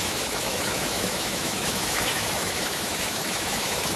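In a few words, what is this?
rain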